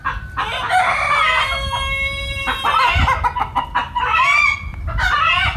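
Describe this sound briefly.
Ayam Cemani chickens clucking and cackling over one another in a steady run of short calls.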